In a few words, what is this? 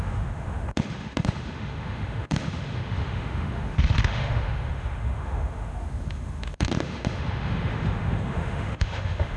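fireworks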